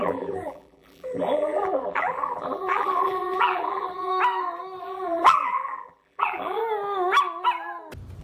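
A small Pomeranian-type dog howling in three drawn-out, wavering calls. The middle call is the longest, held for several seconds.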